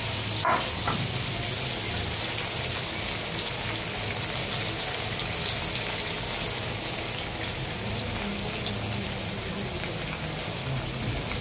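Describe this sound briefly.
Fish pieces deep-frying in hot mustard oil in a kadhai, a steady sizzle throughout.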